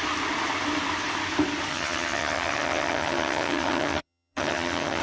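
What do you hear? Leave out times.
Beef chunks sizzling steadily in hot ghee in a large aluminium cooking pot.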